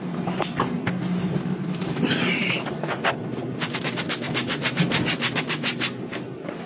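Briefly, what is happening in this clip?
Cleaning at an electric stove: a trigger spray bottle misting cleaner and quick rhythmic rubbing strokes, in two runs, over a steady low hum.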